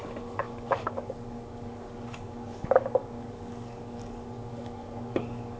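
A few light clicks and knocks as a plastic food-processor bowl is handled and shredded raw potato is dropped into a cast iron skillet, with a small cluster about half a second in, another around two and a half seconds in and a single knock near the end. A steady low hum runs underneath.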